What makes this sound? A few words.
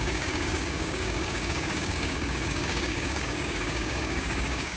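engine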